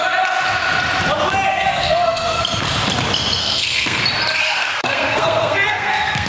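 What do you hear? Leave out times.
Live game sound in a gymnasium: a basketball bouncing on the hardwood floor amid players' indistinct shouts and calls, echoing in the large hall.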